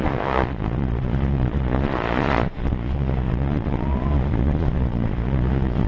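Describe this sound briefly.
Wind rushing over a GoPro action camera's microphone as a mountain bike coasts fast downhill on an asphalt road, with the low rumble of the tyres on the tarmac beneath it. The rush swells a few times and cuts back sharply after each swell.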